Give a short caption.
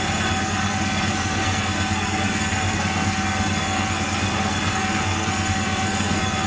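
Miele front-loading washing machine running at a steady speed: a steady motor whine at one pitch over a low drum hum.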